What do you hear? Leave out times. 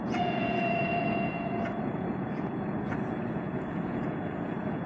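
Steady outdoor rumble and hiss of open-air ambience.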